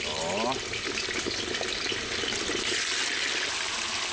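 Raw lamb rib pieces going into hot oil in a large kazan, the oil sizzling loudly, with a brief louder surge of sizzling about three seconds in.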